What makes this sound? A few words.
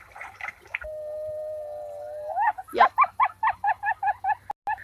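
splash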